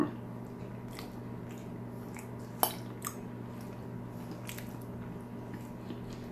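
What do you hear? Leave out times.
A man chewing a mouthful of chicken burrito bowl with his mouth closed. There are a few small clicks.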